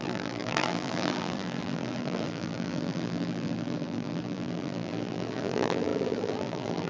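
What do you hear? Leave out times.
A procession of motorcycles, mostly cruisers, riding past slowly, many engines running together in a steady drone.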